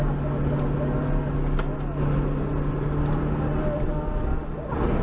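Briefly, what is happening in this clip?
Lotus Elise engine heard from inside the cabin, running hard at speed with heavy road and wind noise.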